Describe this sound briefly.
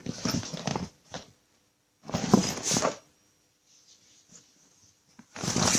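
Rustling and scratching of suitcase fabric as a Scottish fold cat shifts and paws about inside the suitcase lining. It comes in irregular bursts.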